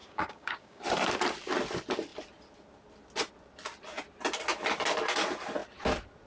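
Rustling and crinkling of a plastic document folder and paper being handled and slid across a craft mat, in short bursts with quiet gaps, then a soft thump near the end.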